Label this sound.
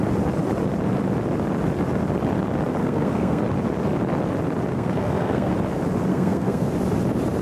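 wind noise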